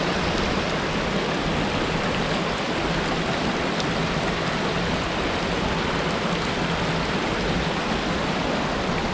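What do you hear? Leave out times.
Shallow rocky mountain stream running over stones and through a fence gate, a steady watery rush.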